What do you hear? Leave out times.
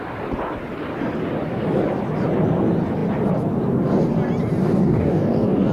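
Jet engines of the Surya Kiran team's BAE Hawk trainers passing overhead in a nine-ship formation.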